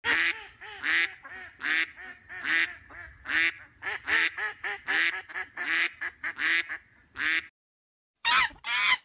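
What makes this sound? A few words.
duck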